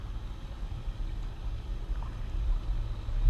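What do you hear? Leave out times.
Water lapping and sloshing against a kayak, heard close from a camera just above the waterline, over a steady low rumble.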